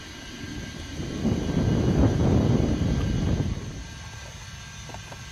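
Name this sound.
wind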